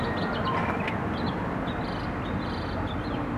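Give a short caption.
Small birds chirping in the background: a scattered run of short, high chirps over a steady low rumble.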